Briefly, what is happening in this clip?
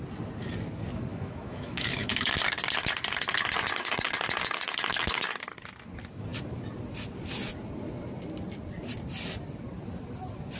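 Aerosol spray can spraying a ceramic vase.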